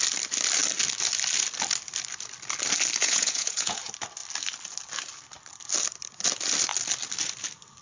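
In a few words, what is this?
shrink-wrap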